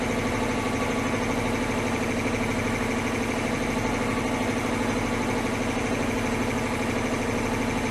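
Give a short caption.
Reciprocating piston air compressor, a V-twin unit belt-driven by an electric motor, running steadily with a constant mechanical hum.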